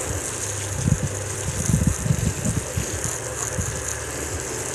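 Outdoor wind buffeting the microphone: irregular low rumbles, busiest between one and three seconds in, over a faint steady low hum.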